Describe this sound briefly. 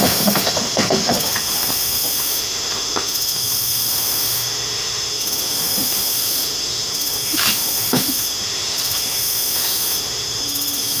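Steady insect chorus, a high continuous trilling.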